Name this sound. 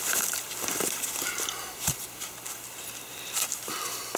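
footsteps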